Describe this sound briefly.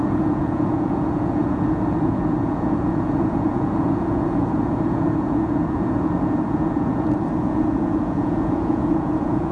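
Cabin noise inside a Boeing 767-300ER in flight: its jet engines and the air rushing past the fuselage make a steady, loud low drone.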